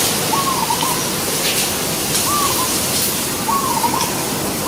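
Short calls that rise and fall, about five at irregular intervals, over a steady outdoor hiss.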